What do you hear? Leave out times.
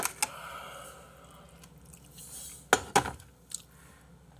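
Eating at a table: chopsticks and a soup bowl clink and knock again and again, with slurps as soup is drunk straight from the tipped-up bowl.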